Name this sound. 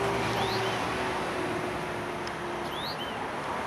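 traffic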